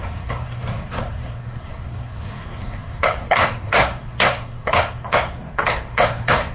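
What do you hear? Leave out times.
Sharp metallic clicks from hand tools on motorcycle brake parts: a few scattered ones.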